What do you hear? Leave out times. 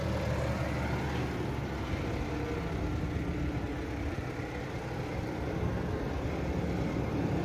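Claas Arion tractor's diesel engine running steadily.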